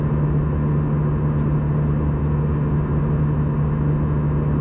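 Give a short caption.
Steady cabin noise of an Airbus A320 airliner in flight: the constant drone of the engines and airflow, with a strong low hum that does not change.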